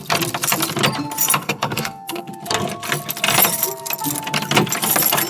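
Metal clicking and jangling at a door lock as it is being worked open, a quick irregular run of sharp clicks and rattles.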